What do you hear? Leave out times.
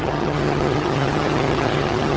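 Steady rush of air and tyre noise from a Specialized Stumpjumper mountain bike being ridden.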